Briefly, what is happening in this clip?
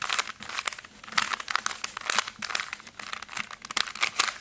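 3x3 Rubik's Cube being turned quickly by hand, a rapid irregular run of plastic clicks and clatters as its layers snap round through a repeated move sequence.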